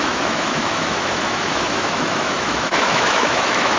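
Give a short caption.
Stream water rushing over rocks, a steady rushing noise that steps up and down in level a few times.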